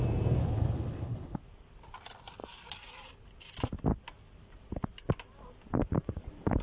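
A steady low rumble for about two seconds, then paper rustling as the protective paper sheet of a box of chocolates is lifted. After that come a series of light clicks and taps from the paper and cardboard box being handled, the loudest near the end.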